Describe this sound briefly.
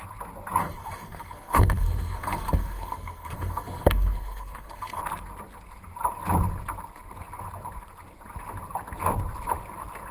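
Canoe being paddled on choppy, windy water: water splashing and slapping against the hull.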